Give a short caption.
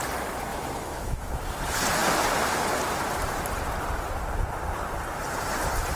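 Ocean surf.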